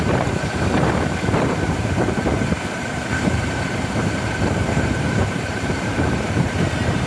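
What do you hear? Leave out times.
Radial drilling machine running while drilling a long steel pipe: a steady mechanical drone with a faint high whine.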